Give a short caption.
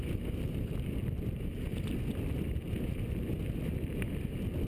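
Steady wind rumble buffeting the microphone, mixed with the tyre and trail noise of a mountain bike rolling along dirt singletrack.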